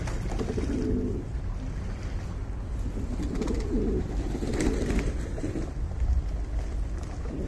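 Domestic pigeons cooing, several low warbling coos spread through, with a few faint clicks among them.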